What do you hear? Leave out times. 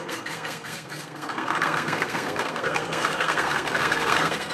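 Two light clicks as a steel blade is set on a magnetic tool holder.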